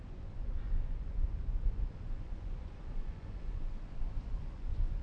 Soundscapes > Urban
250613 223150 FR Thunderstorm arriving over suburbs
Thunderstorm arriving over the suburbs. I made this recording from my balcony, located in Nanterre (suburbs of Paris, France), during a hot evening of June, while a thunderstorm arrived over the suburbs. First, one can hear the calm atmosphere of the suburban area, with some distant voices, some noises from the surroundings, some vehicles passing by in the street, some drops of rain, and thunder from time to time. Starting at #5:00, the rain increases progressively, to become relatively heavy, and thunder continues striking at times. Recorded in June 2025 with a Zoom H5studio (built-in XY microphones). Fade in/out applied in Audacity.